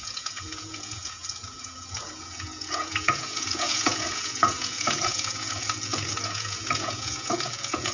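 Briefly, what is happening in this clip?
Chopped garlic sizzling in oil in a nonstick wok, with a wooden spatula stirring and tapping against the pan in many short clicks.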